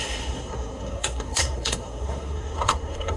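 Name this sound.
clicks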